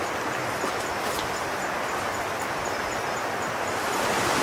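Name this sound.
stream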